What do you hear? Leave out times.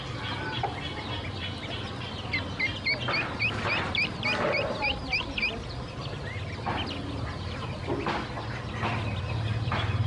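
Ducklings peeping in quick runs of short, high chirps, with scattered clicks and rustles as they forage through grass.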